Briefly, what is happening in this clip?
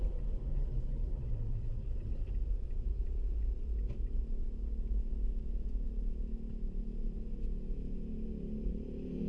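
Steady low rumble of a car's engine and tyres heard from inside the cabin while driving slowly.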